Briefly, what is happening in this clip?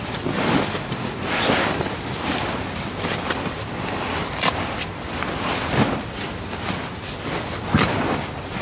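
Sleeping bag fabric rustling and crinkling as it is handled and bundled up, with two sharp clicks.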